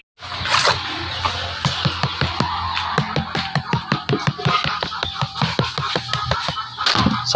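A knife blade tapping rapidly on the hard skin of a whole roasted pig (lechon) through its plastic wrap: a long run of sharp, evenly spaced taps, about four or five a second.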